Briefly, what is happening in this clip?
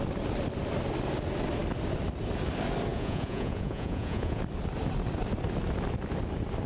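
Go-kart engine running hard at racing speed, recorded onboard, its pitch rising and falling with the throttle under steady, heavy wind noise on the microphone.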